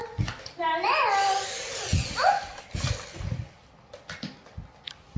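Young children's excited wordless shouts and squeals during play. Low thumps follow, from bare feet on a hardwood floor. About two-thirds of the way through it goes quieter, with a few small clicks.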